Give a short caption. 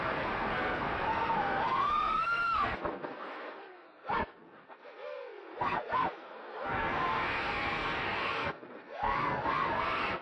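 FPV racing quadcopter's brushless motors whining as it flies, the pitch gliding up and down with the throttle. The throttle is chopped several times to near silence and punched back up in short bursts, with wind rushing past the onboard microphone.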